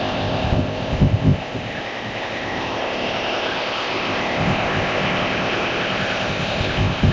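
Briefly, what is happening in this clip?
A Boeing 737-900ER's twin CFM56-7B turbofan engines running at taxi power as the airliner taxis in.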